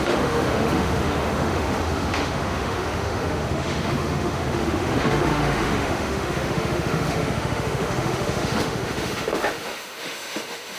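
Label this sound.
scooter engine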